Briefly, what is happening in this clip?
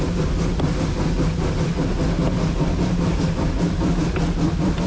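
Puffing Billy narrow-gauge train running steadily along the track, a continuous rumble of wheels on rail.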